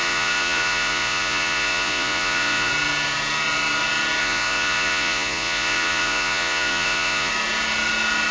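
Steady electrical or machine hum with several even, high whining tones over it and a low drone that comes and goes. There are no footsteps or knocks.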